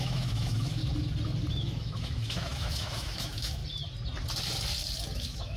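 Water splashing and pouring in two short bursts as a plastic jug is dipped and emptied over a basin. A few short bird chirps come through as well.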